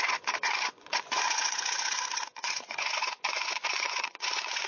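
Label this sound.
hand saw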